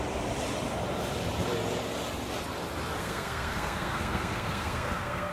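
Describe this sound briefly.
Historic competition cars' engines accelerating along a hill course, revs climbing and dropping with gear changes.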